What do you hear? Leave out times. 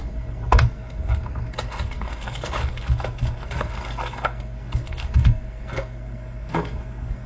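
Irregular small clicks and taps of sports trading cards being handled, shuffled and set down on a table, with a few louder knocks, over a steady low electrical hum.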